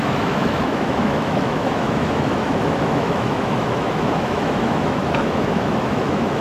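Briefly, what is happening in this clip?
Mountain creek rushing steadily over rocks and small cascades.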